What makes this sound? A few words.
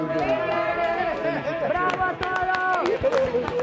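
confetti cannon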